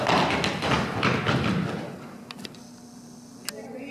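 Fast running footsteps on a stage floor: a quick series of thuds that fades away over about two seconds as the runners move off. A few faint taps follow near the end.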